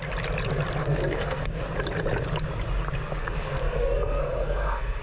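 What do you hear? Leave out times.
Shallow stream running, with water splashing as people move about in it and a low rumble underneath.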